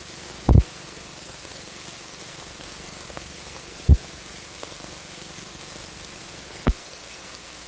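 Steady hiss of an old film print's soundtrack running over blank leader, broken by three sharp pops: about half a second in, about three and a half seconds in, and about six and a half seconds in.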